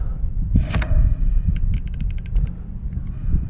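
Socket ratchet clicking in a quick run of about ten clicks, a little under halfway in, while a single-cylinder motorcycle engine with its spark plug out is turned over by hand at the crank bolt towards top dead centre. A sharp knock comes about a second in, and a low rumble runs under it all.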